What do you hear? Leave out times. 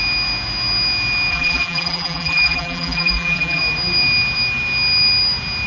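Agni Electrical induction melting furnace running while it melts a gunmetal charge: a steady high-pitched whine with a fainter tone an octave above it, over a constant low rumble.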